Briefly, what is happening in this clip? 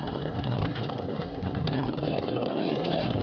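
Plarail toy train's small electric motor and gearbox whirring, with the wheels rattling and clicking over the plastic rail joints, picked up by a camera riding on the train.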